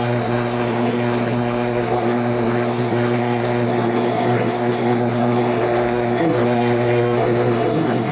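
2003 Dimension One hot tub's pump running: a steady electric hum over an even rush of moving water. A short sharp click right at the start.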